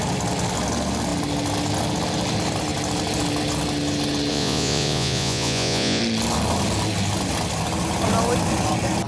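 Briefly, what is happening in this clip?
Diesel pickup truck engines pulling hard under heavy load against a weight-transfer sled. The engine note holds, sags and climbs as the load builds.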